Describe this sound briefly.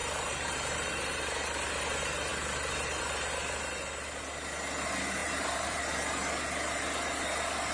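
Truck-mounted borewell drilling rig running, its engine and air compressor making a loud, steady drone.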